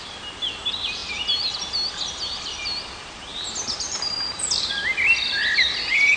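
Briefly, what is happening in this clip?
Songbirds singing.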